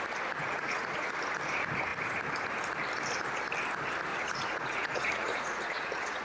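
An audience applauding: a dense, steady mass of hand clapping that dies away over about the last second.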